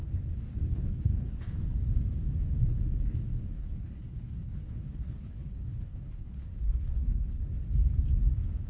Berlin Bürknerstr., backyard window - thunderstorm approaching
26.05.2009, 14:00 thunderstorm approaching, wind rising, first raindrops falling.
Berlin, Germany, 26 May, 14:00